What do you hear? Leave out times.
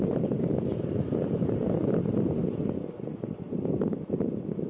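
Wind buffeting the microphone: a loud, gusty low rumble that rises and falls, with a few brief dips.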